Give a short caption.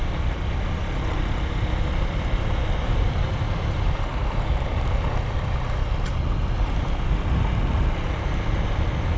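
Wind buffeting the microphone and road noise while riding a motorcycle in traffic.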